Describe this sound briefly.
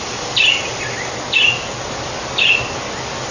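A pet parrot squawking "kwaak" over and over.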